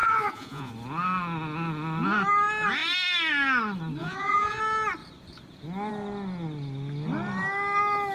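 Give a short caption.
Two cats yowling at each other in a standoff.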